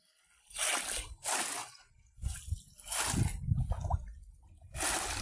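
Splashing in shallow muddy water as bamboo polo fish traps are plunged down and lifted by people wading, with about five separate splashes and sloshing between them.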